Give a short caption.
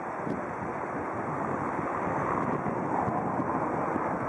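Wind buffeting the microphone over a steady rush of river water.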